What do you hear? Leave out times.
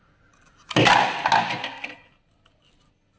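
Hard plastic vacuum-cleaner attachments handled and fitted together on a wooden table: a series of separate plastic clacks and knocks.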